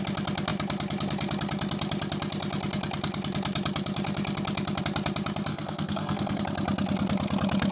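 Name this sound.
diesel engine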